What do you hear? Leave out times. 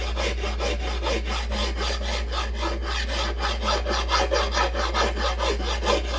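Hand rasp filing down a new wooden axe handle to thin it: continuous rapid scraping strokes.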